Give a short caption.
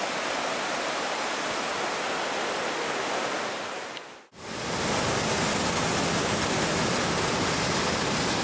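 White water of a fast river running over rapids and a small waterfall: a steady, loud rush.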